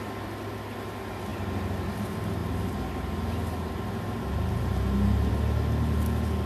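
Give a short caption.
Steady low mechanical hum.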